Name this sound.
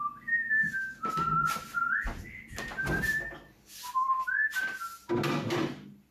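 human whistling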